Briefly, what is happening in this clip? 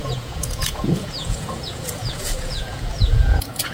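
Chickens clucking faintly, with many short, high, falling chirps and a few soft clicks.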